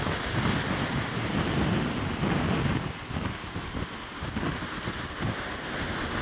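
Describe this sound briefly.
Rough sea surf breaking steadily onto a sandy beach, with wind gusting across the microphone.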